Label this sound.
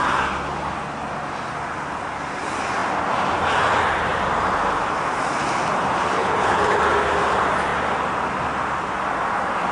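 road traffic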